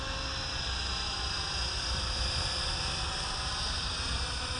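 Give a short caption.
Align T-Rex 550E electric RC helicopter.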